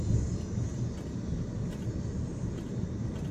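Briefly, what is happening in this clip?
Road and engine noise inside a moving car: a steady low rumble.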